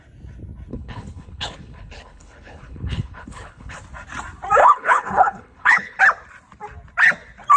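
A young bulldog yipping and whining: a quick run of short, high calls starting about halfway through.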